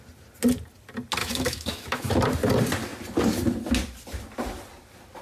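Hands uncoiling a power cord and setting it and its power adapter down on a desk: rustling cable with a few light knocks, busiest in the middle.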